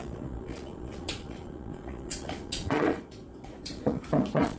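Hands handling a whole roasted pig's head on a tray: scattered faint clicks and clinks, with a louder short knock about three seconds in and a few more near the end.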